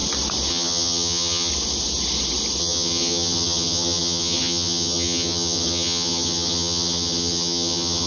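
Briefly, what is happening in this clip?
Steady chorus of insects, an even high-pitched hiss, with a few faint clicks scattered through it.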